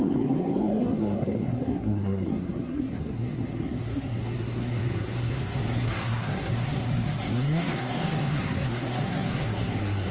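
The LS3 6.2-litre V8 in a 1967 Buick Skylark GS is running through its exhaust. It is blipped up from idle right at the start and again about seven seconds in, and falls back to a steady idle in between.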